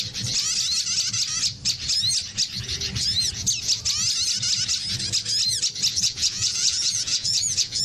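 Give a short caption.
Bird-lure recording of sooty-headed bulbuls (kutilang) calling in noisy, agitated chatter, mixed with sunbird and prinia calls. It is a dense, unbroken tangle of rapid high calls, the kind of track played to draw other small birds in.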